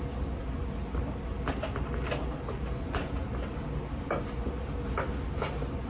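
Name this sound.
rolling pin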